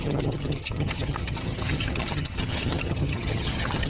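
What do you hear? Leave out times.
Mountain bike riding down a dirt and gravel singletrack: wind buffeting the camera's microphone and tyres rolling over loose ground, with many sharp clicks and rattles throughout.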